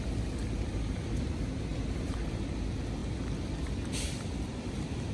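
Steady wind buffeting the microphone, a low rumble under an even hiss, with a brief sharper hiss about four seconds in.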